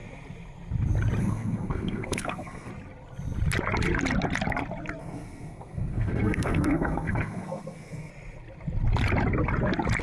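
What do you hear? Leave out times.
Scuba regulator breathing recorded underwater.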